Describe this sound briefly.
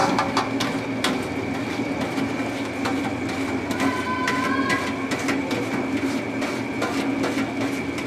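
A steel bowl and a spoon knock and scrape against a large aluminium cooking pot as parboiled rice is tipped in and spread in a layer. The clinks come at irregular intervals, with a few longer scrapes in the later part, over a steady background hum.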